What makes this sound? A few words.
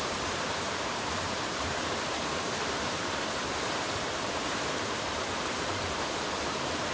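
creek rapid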